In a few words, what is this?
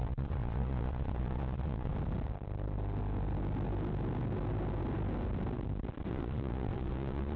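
drone motors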